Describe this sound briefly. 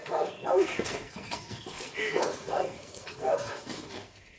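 A dog barking and whining in short bursts while it plays with a ball.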